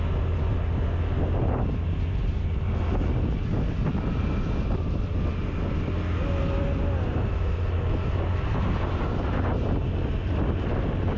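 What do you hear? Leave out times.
Wind buffeting the microphone with steady motor-scooter and road noise while riding.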